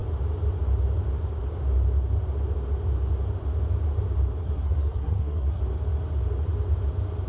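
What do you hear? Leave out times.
Dash 8 Q400's Pratt & Whitney PW150A turboprop engines and propellers turning over slowly at ground idle while taxiing. Heard from inside the cabin, it is a steady, heavy low drone with a faint steady hum above it.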